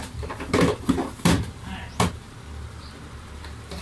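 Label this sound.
screwdriver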